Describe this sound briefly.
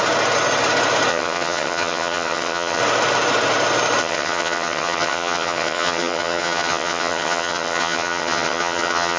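Heavy truck's diesel engine idling with its air compressor running, building air pressure back up in the air brake system toward the 100 psi pressure protection valve setting.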